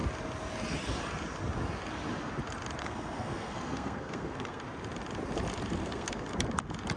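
Wind buffeting the microphone with uneven low rumbling gusts, over steady outdoor traffic noise. A few sharp ticks come about six and a half seconds in.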